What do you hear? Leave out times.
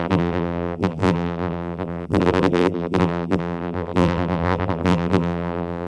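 Aerial firework shells bursting in a display.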